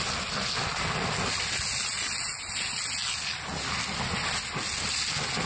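Garden hose spraying water onto a burnt-out, smouldering tree stump, the hot wood and embers giving off a steady hiss as the water turns to steam.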